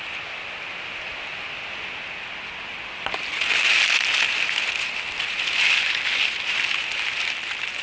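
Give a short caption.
Dry grass and forest litter rustling and crackling as a hand parts it close to the microphone.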